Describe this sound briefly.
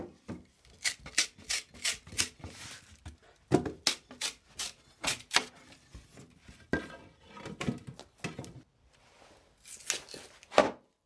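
A froe struck with a wooden mallet to rive wooden shingles from a block: sharp knocks of the club on the blade, with runs of quick clicks and cracks as the blade is worked down through the splitting wood.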